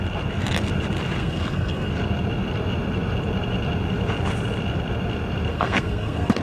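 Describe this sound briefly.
Baseballs smacking into a catcher's mitt: a few sharp pops.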